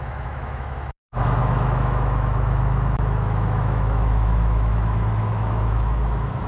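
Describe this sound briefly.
Single-car JR KiHa 100 series diesel railcar standing at the platform, its diesel engine running with a steady low hum.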